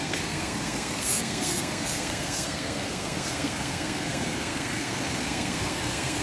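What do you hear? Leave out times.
Steady rush of a waterfall tumbling into a rocky pool, with wind buffeting the microphone.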